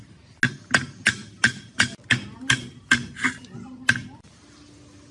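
A hammer tapping the end of a shaft to drive it into the cast-iron frame of an overlock sewing machine: about a dozen sharp taps, roughly three a second, stopping about four seconds in.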